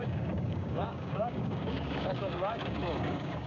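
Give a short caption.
Several men's voices shouting and calling over each other, with no clear words, over a steady low rumble of wind on the microphone.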